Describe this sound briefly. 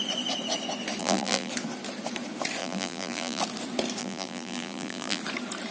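Pit bull puppies crunching dry kibble from a steel bowl: an irregular run of quick crunches and clicks.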